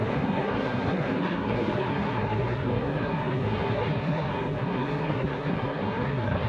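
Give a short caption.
Freight train wagons rolling across a rail bridge: a steady rolling rumble with no distinct beats.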